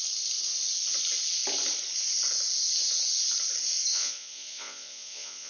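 Shredded cabbage sizzling as it hits hot oil and is stirred with a wooden spatula, scraping the pot. The sizzle is loud at first and drops to a lower hiss almost four and a half seconds in.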